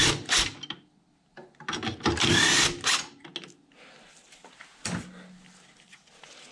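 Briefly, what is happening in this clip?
Hand tools working on the excavator's cooling-system fittings.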